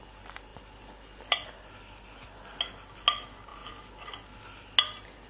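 Metal utensils clinking and scraping against a ceramic plate as lamb is sauced and cut with a knife and fork: four sharp, briefly ringing clinks with softer scrapes between them.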